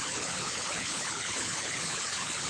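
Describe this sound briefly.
Steady rush of river water falling over a concrete dam spillway, an even hiss weighted toward the high end.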